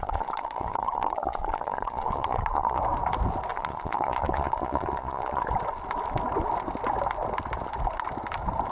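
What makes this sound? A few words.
water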